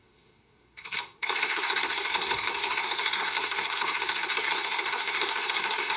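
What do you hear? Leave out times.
Elecraft KAT500 automatic antenna tuner's switching relays clicking: a few single clicks.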